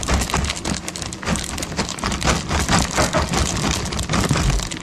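Chocolate chips poured from a plastic bag into a stainless-steel mixing bowl of batter: a dense, irregular patter of many small ticks, like rain.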